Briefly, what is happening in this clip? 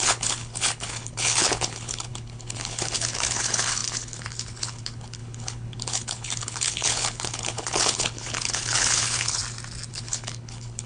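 Trading card pack wrapper being torn open and crinkled by hand, in irregular bursts of crackling, with a steady low hum underneath.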